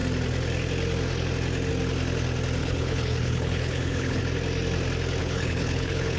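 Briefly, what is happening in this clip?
Kubota MU4501 tractor's four-cylinder diesel engine running steadily at an even pitch while pulling an 11-tine cultivator through the soil.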